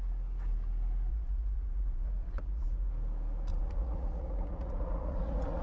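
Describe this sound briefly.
Car cabin noise: the engine and road run steadily as a low hum and hiss.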